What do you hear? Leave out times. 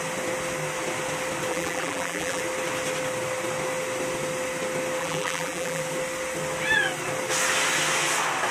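Pet grooming vacuum with a brush head on its hose, running steadily with a constant hum while it deSheds a cat's coat.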